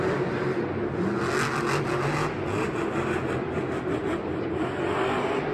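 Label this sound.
monster truck engine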